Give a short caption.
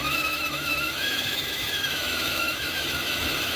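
Electric motor and gear drivetrain of an Axial SCX10 Honcho 1/10-scale RC rock crawler whining, heard from inside the truck's body.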